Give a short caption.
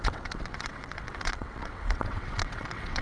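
Alpine coaster sled running fast along its tubular steel rails: a steady rumble of the wheels with many sharp clicks and rattles.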